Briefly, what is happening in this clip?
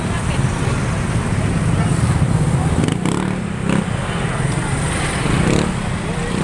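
Road traffic: cars and motorcycles running and passing close by under a steady low rumble, with people talking in the background.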